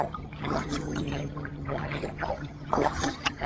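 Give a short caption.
Kayak paddle strokes splashing and dripping into the river, irregular splashes over a low steady hum.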